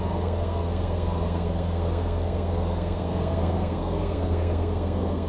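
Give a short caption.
Small aircraft's engine and propeller droning steadily in flight, heard inside the cabin: a loud, even drone with a strong deep hum that holds the same pitch throughout.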